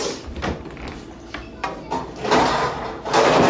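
Rummaging in a low kitchen drawer: a few knocks, then the drawer sliding and a metal muffin pan scraping out from among other bakeware, loudest near the end.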